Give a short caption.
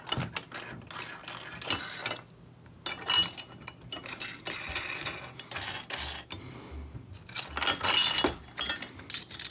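Metal bracket parts clinking and knocking together as a pole mount bracket is fitted to an antenna mounting bracket and its locking hex nuts are put on the bolts. The sounds are irregular handling clinks and rattles, with a few sharper knocks.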